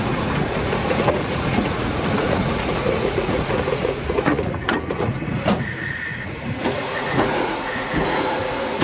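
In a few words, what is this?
train wagon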